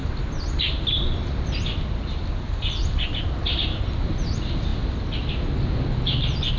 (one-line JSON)
{"title": "大澳山戰爭和平紀念公園, Beigan Township - Birds singing", "date": "2014-10-15 13:37:00", "description": "Birds singing, Sound of the waves", "latitude": "26.22", "longitude": "120.01", "altitude": "39", "timezone": "Asia/Taipei"}